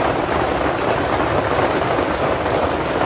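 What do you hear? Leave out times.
Steady rain falling on a tent and the forest around it, with no voices.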